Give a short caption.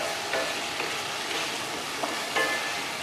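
Chopped onion, garlic, tomato and red bell pepper sizzling in oil in a stainless steel pan. A wooden spatula stirs them, knocking and scraping against the pan at irregular moments.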